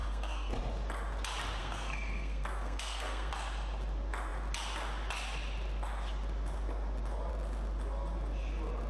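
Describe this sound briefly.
Table tennis rallies: the ball clicking back and forth off the paddles and table in quick exchanges, in two bursts with a lull between points. A steady low hum runs underneath.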